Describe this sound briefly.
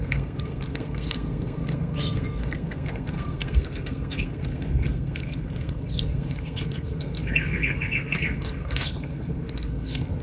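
A puppy lapping and licking milk and ice from a plastic bowl, with scattered wet clicks and small ticks.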